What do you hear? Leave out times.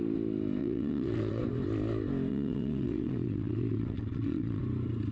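Pit bike with a 140cc YX single-cylinder four-stroke engine, ridden off road, its revs rising and falling over and over.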